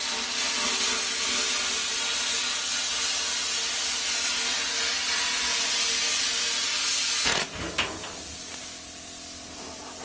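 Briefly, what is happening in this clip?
Parkside PPS 30 A1 plasma cutter cutting through a rusty steel drum: a steady loud hiss of the arc and compressed air with a faint hum under it, briefly breaking off a few times.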